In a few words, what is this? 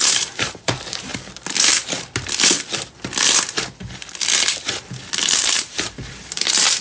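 slime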